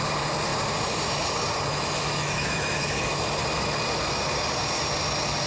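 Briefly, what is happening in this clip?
Airbus A319's jet engines running at taxi power as the airliner rolls by: a steady rush with a high whine held on several steady tones.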